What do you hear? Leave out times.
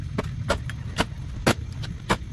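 Low, steady rumble of a vehicle on the move, with irregular sharp clicks and knocks over it.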